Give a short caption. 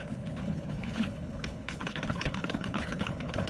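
Steady running noise of a propane burner heating a stockpot of water and beeswax.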